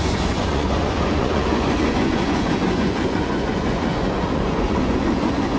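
A CSX manifest freight train's cars, covered hoppers then tank cars, rolling past close by: the loud, steady noise of steel wheels running on the rails.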